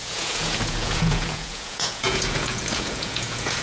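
Hot oil sizzling faintly around small batter-coated anchovies deep-frying in a wok. About halfway in it turns sharply to a denser crackle of many small pops.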